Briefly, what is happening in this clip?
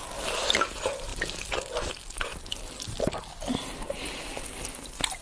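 Cola-soaked ice chunk dripping melted cola into a bowl of cola, amid many short crackles of ice being chewed close to the microphone.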